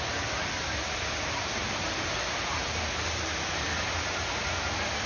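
The HSBC Rain Vortex indoor waterfall pouring steadily, a constant rushing hiss of falling water with a low rumble underneath.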